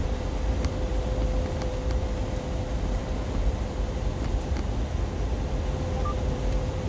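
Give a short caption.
Steady low rumble of a Freightliner Cascadia semi truck's diesel engine idling, heard inside the cab.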